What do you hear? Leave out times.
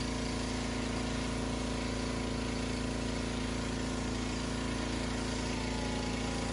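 Craftsman gas pressure washer's small engine running steadily under load, with the hiss of the high-pressure spray hitting the concrete driveway.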